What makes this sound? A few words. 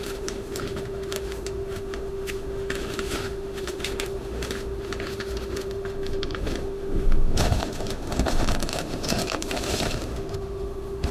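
probe handling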